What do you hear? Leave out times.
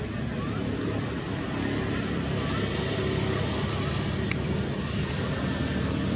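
Steady low rumble of distant vehicle engine noise, slowly growing louder.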